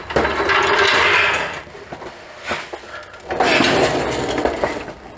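Clattering and scraping of metal equipment being handled and moved, in two spells, the second starting about three and a half seconds in.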